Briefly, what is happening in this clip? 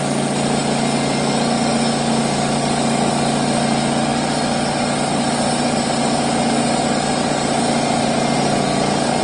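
The gas engine of a Norwood LumberMate Pro MX34 portable bandsaw mill runs at a steady speed while its blade cuts through a log.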